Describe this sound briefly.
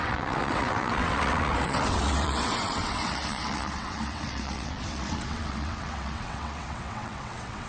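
A car driving on wet pavement.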